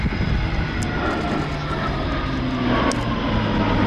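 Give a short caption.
Leonardo C-27J Spartan's twin turboprops (Rolls-Royce AE 2100 engines with six-bladed propellers) at display power as the aircraft banks past.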